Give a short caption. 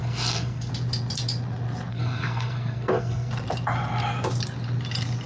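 Scattered light clinks and knocks of dishes and utensils on a table over a steady low hum.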